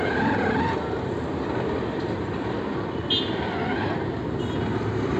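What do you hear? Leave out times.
Motorcycle ridden slowly through a busy city street: its engine and the surrounding traffic make a steady hum.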